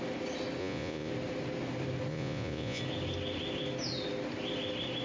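Liquid poured in a thin stream into a ceramic bowl of dessert, over a steady low hum. Two short high, rapidly pulsing chirps come about two and a half and four and a half seconds in, with a brief falling whistle between them.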